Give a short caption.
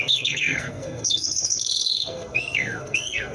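Caged lark singing: a fast, varied run of high whistled chirps and slurred notes, several sliding sharply down in pitch.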